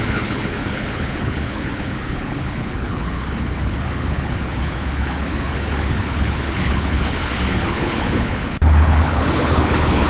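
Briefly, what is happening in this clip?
Road traffic.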